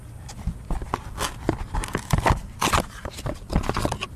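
A cardboard Elring parts box and the paper wrapper inside it crinkling and rustling as a new oil seal is unpacked: a run of irregular crackles, busiest in the middle.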